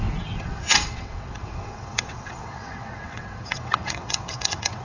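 A single shot from a Benjamin Marauder semi-automatic .22 PCP air rifle with a shrouded, baffled barrel: one sharp crack about a second in. A few faint ticks follow later on.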